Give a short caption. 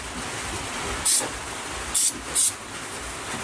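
Aerosol can of purple antiseptic wound spray hissing in six short squirts onto a sow's sore ear.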